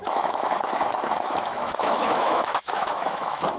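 Loud, rough rustling and rubbing on a body-worn camera's microphone as the officer wearing it runs. It cuts out for an instant about two and a half seconds in.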